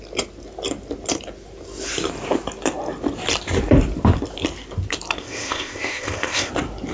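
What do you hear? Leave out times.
Close-miked eating: a person biting and chewing bread and roast chicken leg, with irregular wet smacks and small crunches.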